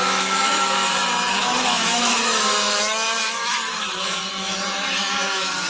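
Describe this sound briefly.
Several radio-controlled racing powerboats running at full throttle, their small engines overlapping in a high, steady drone whose pitch rises and falls as the boats speed past and turn.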